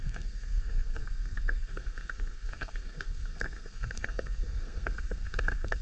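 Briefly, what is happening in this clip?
Underwater sound heard through a submerged camera's housing: a steady low rumble of moving river water, with many scattered sharp clicks and crackles.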